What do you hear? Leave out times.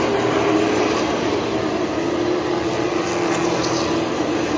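A field of Thunder Car race cars running laps on a short oval, many engines together. The engine note rises and falls, and the sound swells and eases several times as the pack comes around.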